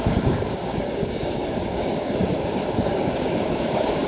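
Steady rush of surf breaking on a sandy beach, mixed with wind buffeting the microphone.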